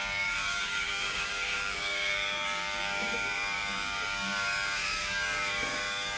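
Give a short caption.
Electric hair clipper buzzing steadily as it cuts hair on a man's head.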